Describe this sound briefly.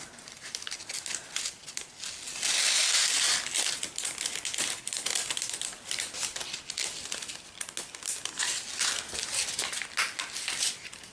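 Plastic packets of diamond-painting drills crinkling and rustling as they are handled and opened.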